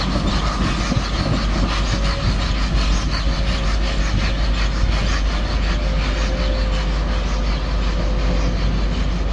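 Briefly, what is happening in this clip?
Steam locomotive 35028 Clan Line, a rebuilt Merchant Navy Class Pacific, moving slowly with its train through curved station track: steady wheel-and-rail noise with clicks over the joints and a faint squeal of flanges on the curve.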